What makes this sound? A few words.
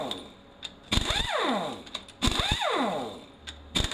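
air ratchet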